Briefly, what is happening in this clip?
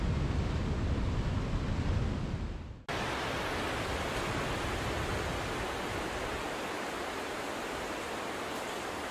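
Fast mountain river rushing over rapids: a steady white-water rush.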